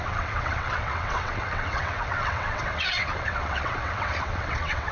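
A large flock of 33-day-old broiler chickens clucking and chirping all together, with one louder squawk about three seconds in, over a steady low hum.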